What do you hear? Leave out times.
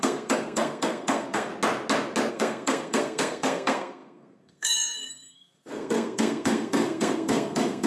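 Body hammer tapping a steel car door panel against a dolly, in runs of quick light blows with pauses between, knocking out flat, rolled-in spots along the door edge.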